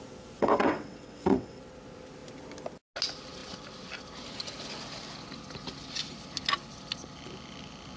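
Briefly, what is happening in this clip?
Sharp, irregular knocks and clacks as a screwdriver is driven against the plastic knockout plug in the dishwasher inlet of an InSinkErator garbage disposal. After a brief cut, faint rustling and a few light ticks follow as the plug is handled.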